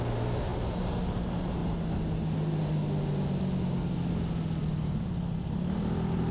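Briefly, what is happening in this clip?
SA250 racing kart engine running hard through laps, its pitch climbing on the throttle and dropping back again and again as the kart brakes into corners and accelerates out, heard from the driver's seat under a steady rush of wind and road noise.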